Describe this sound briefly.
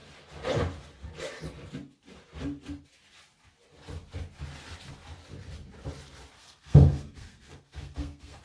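Chainsaw being wiped down with a rag and shifted about on a plastic-covered workbench: rubbing and rustling, broken by several knocks and thuds.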